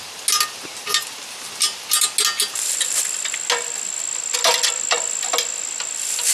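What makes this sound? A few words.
mounting bracket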